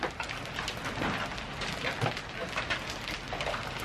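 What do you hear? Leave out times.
Steady rain at the tail end of a hailstorm, with many scattered sharp taps of drops and stones landing.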